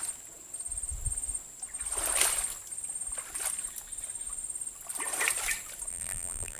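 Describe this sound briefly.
Shallow swamp water splashing and sloshing as a hooked toman snakehead is hauled in and a man wades and steps through the water.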